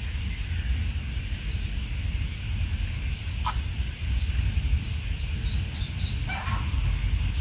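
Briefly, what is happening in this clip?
Scattered short bird calls.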